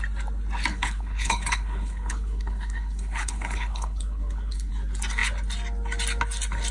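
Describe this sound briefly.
Metal spoon stirring and scraping thick batter in a glass bowl, with many short clicks and scrapes.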